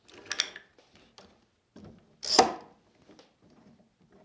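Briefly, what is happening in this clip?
Bar clamps and wooden workpieces being handled on a workbench.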